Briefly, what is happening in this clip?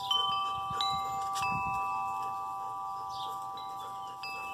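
Wind chimes ringing.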